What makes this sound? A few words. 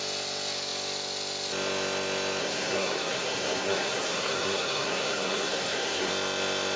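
air compressor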